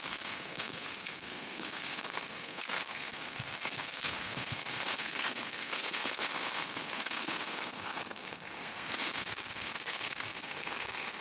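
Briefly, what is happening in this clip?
Dry leaf litter rustling and crackling in irregular bursts as a Northern Pacific rattlesnake crawls through it and the person filming follows on foot.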